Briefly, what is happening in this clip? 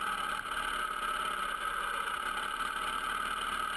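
Dirt bike engine running steadily while riding a trail, close to the camera.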